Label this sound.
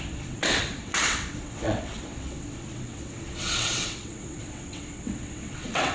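hand smack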